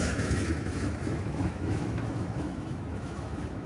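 Outdoor street ambience: a steady low rumble of passing traffic under a broad hiss, with one sharp click near the end.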